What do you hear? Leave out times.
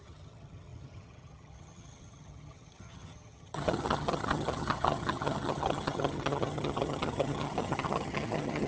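A car fitted with snow chains driving on a snowy road, with steady road and engine noise and wind on the microphone that swells and eases.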